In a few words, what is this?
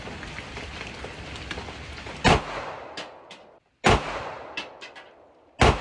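pistol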